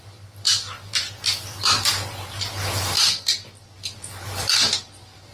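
Wire-mesh spider skimmer scraping and clinking against an aluminium frying pot and swishing through hot oil as doughnuts are scooped out: a series of short, irregular scrapes and splashes, with a low steady hum underneath.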